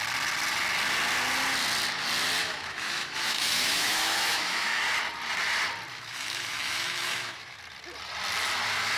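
Demolition derby car engines revving hard, their pitch climbing and falling again and again as several cars accelerate and ram one another. The noise eases off briefly about three-quarters of the way in, then picks up again.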